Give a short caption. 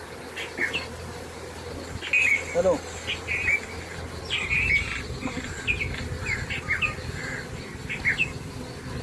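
Small birds chirping in short, repeated calls, over the low hum of honey bees from an open hive.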